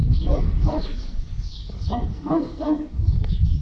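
A dog barking several times in short barks, a few about half a second in and more about two seconds in, over a low steady rumble.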